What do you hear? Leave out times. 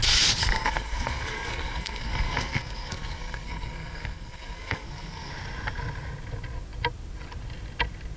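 A homemade Lego-and-rubber-band rolling camera rig rattling, clicking and scraping as it moves over sand inside a gopher tortoise burrow, over a steady low hum from the cheap camera's microphone.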